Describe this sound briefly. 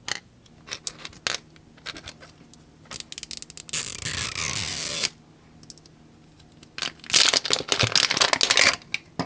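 Plastic wrapping on a Zuru 5 Surprise Mini Brands capsule ball being torn off and peeled in three longer crinkling stretches.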